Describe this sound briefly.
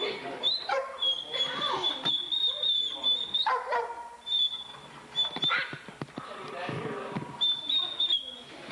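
Crated dogs yipping and whimpering, short rising and falling calls repeated throughout, with a high thin whine coming and going.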